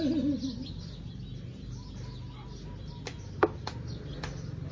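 Birds chirping in the background over a steady low hum. A brief wavering vocal sound comes in the first second, and a few sharp clicks fall about three and a half seconds in.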